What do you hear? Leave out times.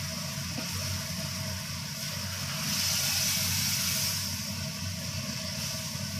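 Duck pieces and spice paste sizzling as they are stir-fried in a wok, the hiss swelling now and then as the food is turned, over a steady low hum.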